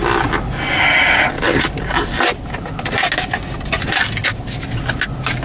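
Plastic scoop scraping and prying at the sealed foil liner of a pre-workout powder tub after its pull tab broke: a run of short scratches and clicks.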